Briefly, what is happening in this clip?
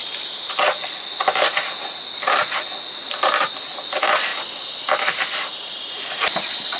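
Steady high chirring of crickets, with irregular sharp clicks and knocks over it.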